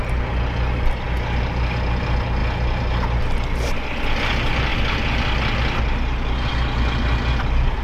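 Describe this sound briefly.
Straight-piped Caterpillar 3406 diesel of a Kenworth W900 idling steadily, heard from inside the cab.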